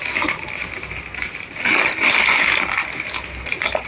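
Sheet of newspaper rustling and crinkling in short bursts as a baby handles it, the longest and loudest rustle about one and a half seconds in.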